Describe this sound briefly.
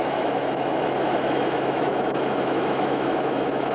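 Steady, loud cabin noise of an aircraft in flight, a dense, unchanging rush with a constant low hum running under it.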